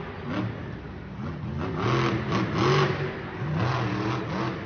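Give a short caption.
Monster truck's supercharged V8 engine revving hard in repeated surges, its pitch climbing and dropping again and again as the truck drives over the dirt jumps.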